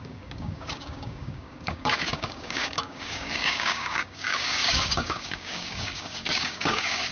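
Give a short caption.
Hands working a snakehead fish in an aluminium bowl, rubbing it with coarse salt: wet squelching and slapping, gritty rubbing and knocks against the metal bowl.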